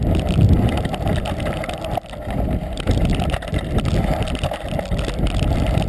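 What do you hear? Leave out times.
Mountain bike riding fast down a rough dirt singletrack, heard from a camera on the rider: a loud, constant rumble of tyres and wind with frequent rattling knocks as the bike hits rocks and roots.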